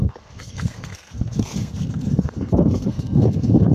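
A dog snuffling and rooting with its nose down in the snow, in irregular short bursts of breathy noise and rustling.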